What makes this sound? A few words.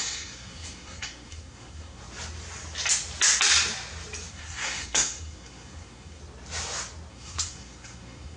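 crossbow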